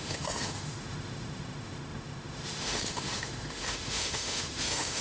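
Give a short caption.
Tall grass rustling and swishing, with scattered sharp ticks, in two spells.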